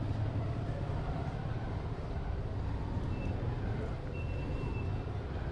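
Motorcycle engine running steadily at low speed, a continuous low rumble picked up close to the bike, with street noise around it.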